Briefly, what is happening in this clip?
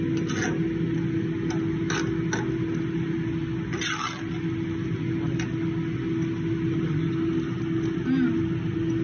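A metal spatula and spoon clinking and scraping against a honeycomb-patterned wok as braised chicken pieces are stirred, in scattered sharp knocks. Underneath is a steady low hum.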